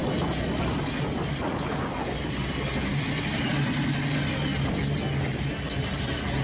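Engine of a 1955 Chevrolet gasser running at low speed as the car rolls slowly past. Its steady exhaust note grows louder about halfway through.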